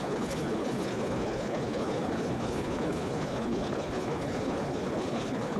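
Steady rushing of running water, an even unbroken noise with no breaks or changes.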